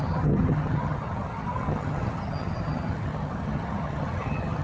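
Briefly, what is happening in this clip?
Outdoor background noise: a steady low rumble.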